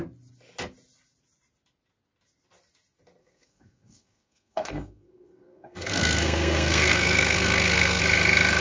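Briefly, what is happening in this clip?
A few faint clicks.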